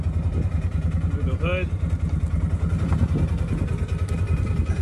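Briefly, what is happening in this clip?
ODES Dominator Zeus side-by-side's engine running at idle.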